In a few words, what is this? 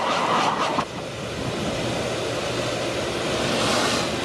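leaf blower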